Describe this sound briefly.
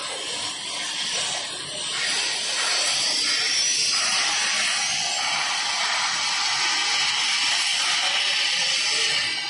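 A loud, steady hissing noise that swells and eases in level, with little low rumble beneath it.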